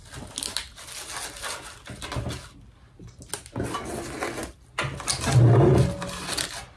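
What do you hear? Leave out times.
Crinkle-cut paper shred rustling and crackling as it is pushed down by hand between items packed in a small metal container.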